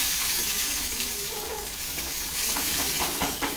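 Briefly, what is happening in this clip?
Wheat adai dough on a hot iron dosa griddle. Scattered light taps and clinks of hands and a steel spoon.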